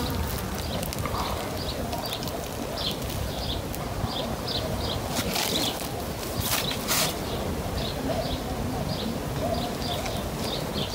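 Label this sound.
footsteps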